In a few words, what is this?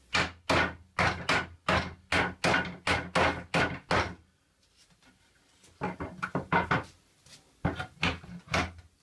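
hammer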